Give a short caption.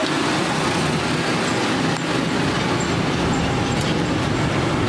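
Steady traffic and street noise, broken by two short runs of sharp, ringing hammer blows on a chisel and sheet steel laid over a steel block.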